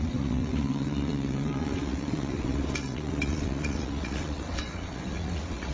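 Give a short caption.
A low motor-vehicle engine drone that rises and falls in pitch, over egg gravy sizzling on a large flat iron griddle.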